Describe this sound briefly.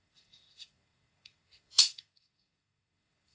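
Rubber bands being loaded into the magazine of a wooden rubber band gun, with sharp clicks as the magazine wheel is turned back one position after each band is hooked on. There are about five clicks.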